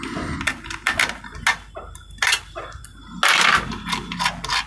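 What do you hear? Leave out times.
Sharp metallic clinks and ticks as nuts and screws are worked loose by hand from the steel mounting flange of an electric geyser's heating element. They come irregularly.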